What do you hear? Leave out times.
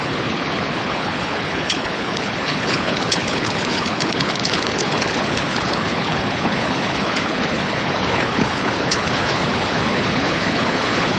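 A steady rushing hiss of wind and sea surf, with footsteps on sand and loose pebbles. A handful of sharp crunches or clicks stand out now and then.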